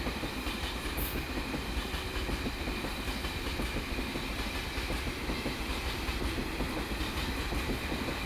羅東林業文化園區, 羅東鎮信義里 - walking in the Park
Air conditioning noise, Trains traveling through, Beside railroad tracks